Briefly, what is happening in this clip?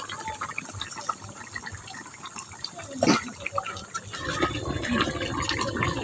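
Curry bubbling as it simmers in an aluminium kadhai on a gas stove.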